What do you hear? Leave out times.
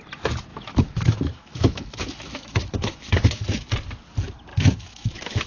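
A largemouth bass flopping in a landing net on a boat deck.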